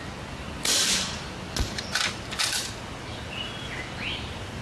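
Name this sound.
air rifle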